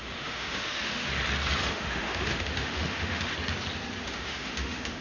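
HO scale model freight train, a diesel locomotive pulling loaded flatcars, rolling along the track. It makes a steady hissing rumble scattered with quick clicks of the wheels, loudest about one and a half seconds in as it passes close.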